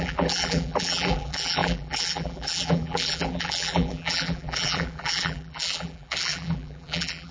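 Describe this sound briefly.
Hand ratchet clicking as it turns the steering box skid plate bolts.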